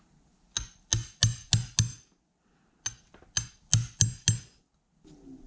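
Sharp metal-on-metal taps in two quick runs of five, each tap ringing briefly, as a hand tool strikes at the joint end of a CV axle.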